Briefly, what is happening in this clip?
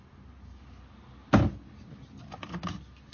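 Pole pruner parts being lifted out of a cardboard box and set down on a wooden workbench: cardboard rustling and scraping with a string of irregular knocks and thuds.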